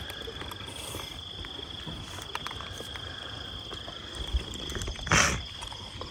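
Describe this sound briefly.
Crickets trilling steadily on one high pitch.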